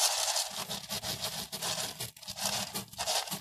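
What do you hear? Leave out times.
Granular aquarium soil substrate being shifted about in the tank.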